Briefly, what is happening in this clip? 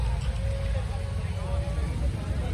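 Street noise of a traffic jam: vehicle engines and a heavy low rumble under the voices of a crowd on foot.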